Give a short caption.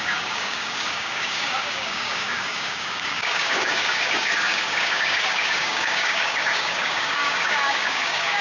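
Street food stall ambience.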